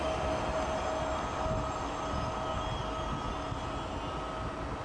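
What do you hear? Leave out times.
Electric push-pull train of double-deck passenger coaches rolling past and away.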